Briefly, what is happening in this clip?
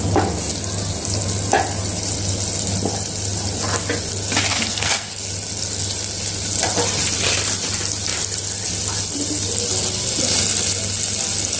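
Butter sizzling as it melts and foams in a stainless steel pot.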